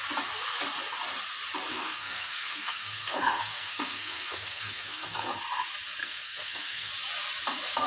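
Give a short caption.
Food sizzling in hot oil in a metal pan, a steady hiss, while a metal spatula stirs and scrapes against the pan with irregular scrapes and knocks.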